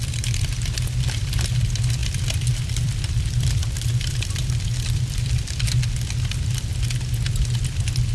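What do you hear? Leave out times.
Wood fire crackling in a fireplace: a dense, irregular stream of small sharp crackles and pops over a low steady rumble.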